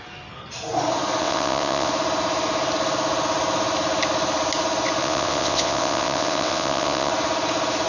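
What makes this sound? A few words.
engine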